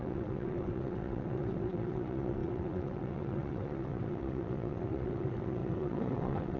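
Truck driving at highway speed, heard from inside the cab: steady engine and road noise with a constant hum.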